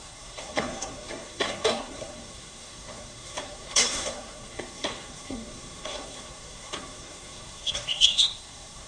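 Canary hopping about its wire cage: a string of irregular knocks and rattles from its feet on the perches and wire, roughly once a second, with a short burst of high chirps near the end.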